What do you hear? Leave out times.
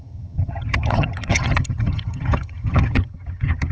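Muffled underwater rumble heard through a GoPro's waterproof housing, with a few small clicks.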